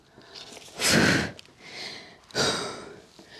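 A person's strained, breathy huffs and exhalations while lifting a heavy 25-kilo boxed desk frame: three bursts, the loudest about a second in.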